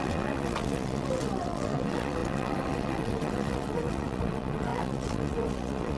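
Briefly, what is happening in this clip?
Electric commuter train running on the rails, heard from the cab, with a steady high whine from its traction equipment.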